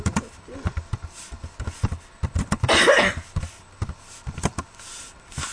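Scattered soft knocks and rustling close to a webcam microphone, with one short, louder breathy burst about three seconds in, like a cough.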